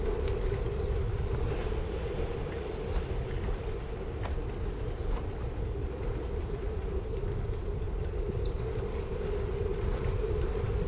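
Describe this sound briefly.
Steady rolling rumble of a bicycle ridden on tarmac, mixed with wind on the microphone of the bike-mounted camera.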